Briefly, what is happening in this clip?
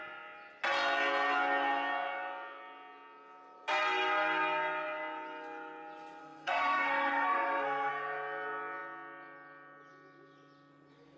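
Church bells from an eight-bell ring in D-flat, cast by Crespi in 1951, swung on wheels and struck one at a time in a tune of about a dozen strokes.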